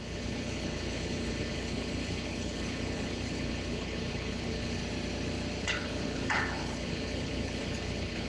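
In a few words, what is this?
welding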